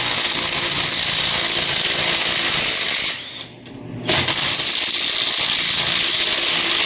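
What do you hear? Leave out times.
Cordless power tool spinning out the already-loosened ring gear bolts on a Toyota Land Cruiser differential carrier.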